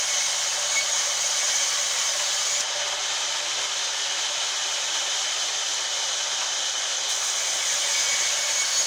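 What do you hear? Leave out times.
Sawmill band saw ripping a long wooden plank as it is fed through the blade.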